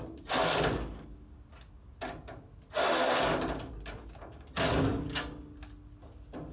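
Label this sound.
power drill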